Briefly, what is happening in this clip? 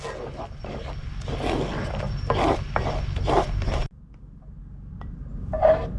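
Metal utensil scraping and clinking against cookware in a run of quick strokes.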